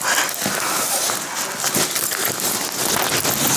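Rummaging through a backpack: rustling and crinkling of bags packed inside it, with scattered small knocks, the sharpest about three seconds in.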